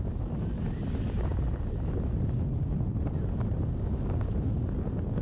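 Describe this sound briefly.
Wind rushing over the microphone in flight: a steady, loud buffeting with a deep rumble.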